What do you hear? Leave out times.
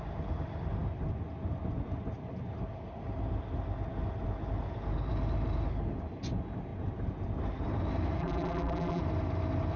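Semi-truck driving on the highway: a steady diesel engine drone with road noise.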